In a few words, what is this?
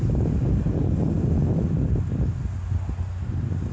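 wind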